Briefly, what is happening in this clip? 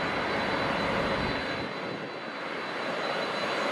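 Jet airliner engines running: a steady rush of engine noise with a thin, constant high whine.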